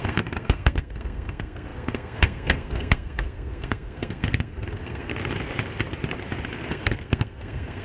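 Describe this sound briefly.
Fireworks finale: many aerial shells bursting in quick succession, a continuous barrage of booms and sharp bangs.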